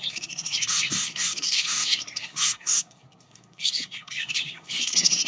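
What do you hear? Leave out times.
Budgerigars chirping and chattering in fast runs of sharp, high chirps and warbles.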